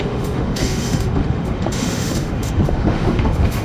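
Spinning reel being wound in against a hooked fish, its gears whirring and clicking in short spells, over wind noise on the microphone.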